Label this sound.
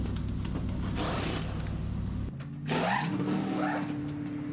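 impact wrench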